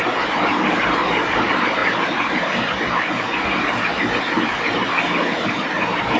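Steady background noise with no distinct events, a continuous even rush in the room or recording.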